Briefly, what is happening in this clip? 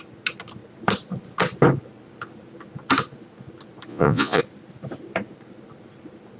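Irregular clicks and light knocks as an AMB router spindle's housing is handled and a Torx screwdriver is worked on its housing screws.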